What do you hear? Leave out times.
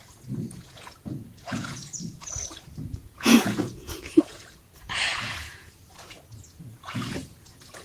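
Oars dipping and splashing as a small rowboat is rowed, irregular splashes with water sloshing against the hull.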